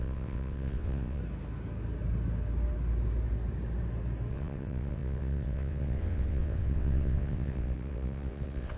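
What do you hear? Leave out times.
Street traffic.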